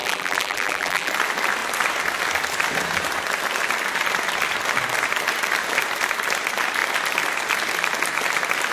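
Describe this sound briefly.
Audience applauding steadily, many hands clapping in a dense, even clatter that runs without a break.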